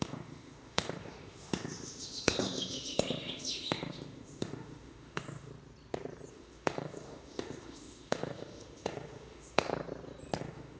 Taujėnai, Lithuania, echo steps
I have found some strange spot with short echo in Taujenai manor...